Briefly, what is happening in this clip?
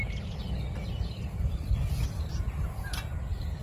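Wind rumbling on the microphone, with a few faint bird chirps.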